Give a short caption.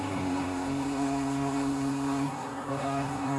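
Goal horn starting a moment in and holding one loud, steady, deep multi-tone blast, signalling a goal just scored.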